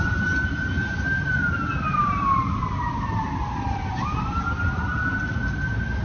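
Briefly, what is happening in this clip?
Emergency vehicle siren in wail mode.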